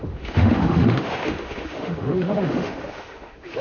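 Shallow water sloshing and splashing around a loaded canoe as it is pushed off from the shore and paddled away, with a few indistinct voices in between.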